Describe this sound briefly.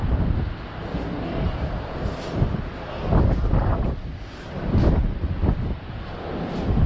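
Wind gusting over the camera microphone, a low buffeting noise that swells and drops from gust to gust.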